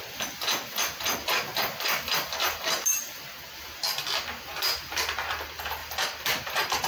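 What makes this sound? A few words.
brush cutter guard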